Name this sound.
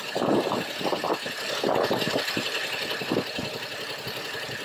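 motorcycle engine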